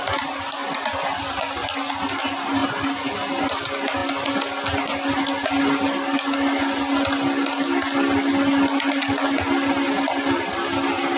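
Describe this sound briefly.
Computer keyboard keys being typed, sharp irregular clicks in short runs, over a faint steady hum.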